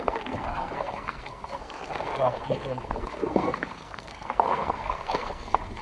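Canoe paddles dipping and pulling through calm river water: an uneven run of swishes and small splashes.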